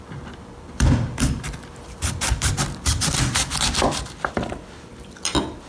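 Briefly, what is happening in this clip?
A chef's knife cutting through pomegranate rind on a wooden cutting board.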